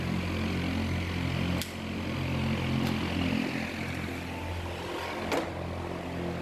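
Steady low hum of a running electric motor, with a few light clicks and knocks.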